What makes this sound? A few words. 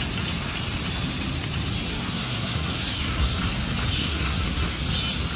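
cicada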